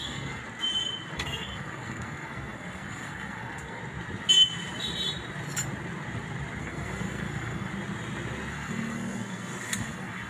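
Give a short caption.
Steady background traffic noise with several short vehicle horn toots.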